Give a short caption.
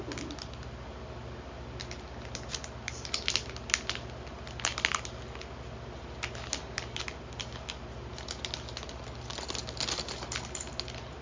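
Makeup items and containers being handled and set down: scattered clicks, taps and rattles.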